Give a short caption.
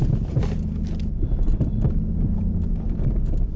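Jeep engine running steadily while driving, with frequent irregular clunks and knocks from the vehicle. The clunking is new and loud, and the owners can't pin down where it comes from; they suspect the exhaust knocking around on broken hangers.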